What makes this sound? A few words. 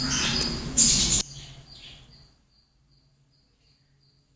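insect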